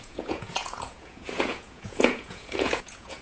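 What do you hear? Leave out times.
Close-miked chewing of mutton curry and rice, with many irregular wet mouth clicks and smacks, mixed with the squish of rice and curry being mashed together by hand.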